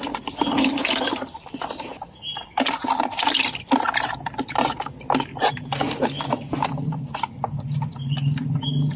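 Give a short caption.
Asian painted frogs moving inside a clear plastic bucket with a little water, their hops and scrabbling making irregular sharp knocks and taps against the plastic, with small splashes.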